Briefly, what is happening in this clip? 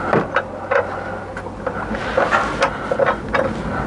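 Irregular metal clinks, knocks and scrapes of a socket and torque wrench being fitted and worked on a van's front upper strut bolt, checking that the bolt is still tight.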